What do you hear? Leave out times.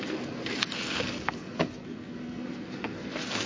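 Boat engine running steadily under wind and water noise.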